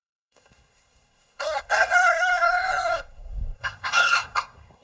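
A rooster crowing about one and a half seconds in: a cock-a-doodle-doo that ends in one long held note. A shorter call follows about a second later.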